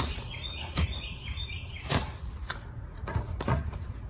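Footsteps on dry grass and soil: half a dozen soft, irregular thuds, with a few faint bird chirps in the first half.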